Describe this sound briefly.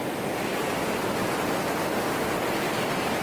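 Pacific Ocean surf.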